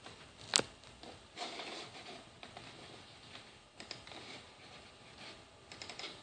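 A few sharp clicks and light rustling. The loudest click comes about a second in, and more follow around four and six seconds in: a computer mouse being clicked to close a window on the PC.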